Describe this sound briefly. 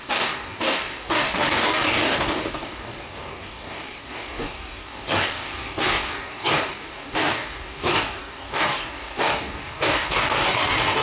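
NSW C38-class steam locomotive 3801 working hard at walking pace.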